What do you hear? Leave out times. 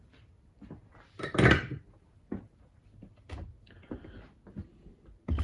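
Metal antenna parts and coax connectors handled and set down on a wooden tabletop: several sharp knocks and clinks.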